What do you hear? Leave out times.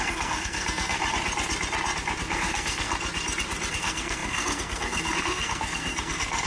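A small engine idling steadily with a fast, even beat.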